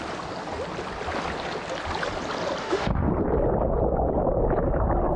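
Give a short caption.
Fast-flowing creek water, rising in level as the microphone nears the surface.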